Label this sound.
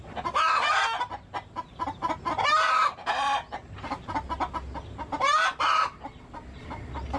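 chicken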